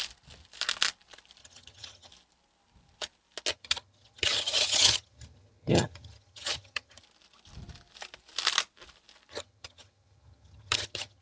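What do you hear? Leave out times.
Sticky packing tape being peeled off plastic bubble wrap in short, irregular rips, with the wrap crinkling.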